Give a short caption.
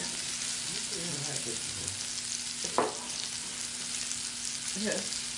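Shrimp, scallops and meat sizzling on the grill ring of an electric hot pot, a steady hiss.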